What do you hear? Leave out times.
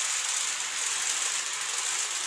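KATO E231 series model train running on its track: a steady, unbroken rattling whir of the small wheels and motor.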